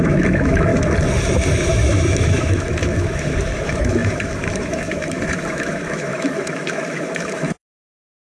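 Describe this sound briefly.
Scuba diver's regulator breathing heard underwater, muffled through a GoPro housing.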